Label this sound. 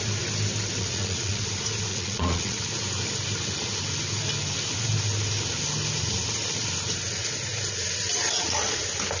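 frying food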